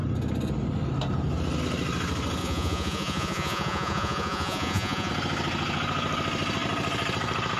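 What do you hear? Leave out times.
A motor vehicle's engine idling steadily close by, its rapid even firing overlaid by a steady higher whine.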